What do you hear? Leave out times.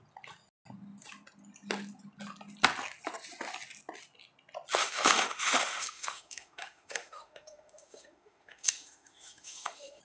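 Close-miked chewing and crunching of refrozen powdery ice in the mouth.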